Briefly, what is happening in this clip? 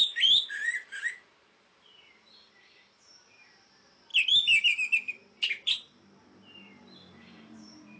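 Orange-headed thrush singing in full voice.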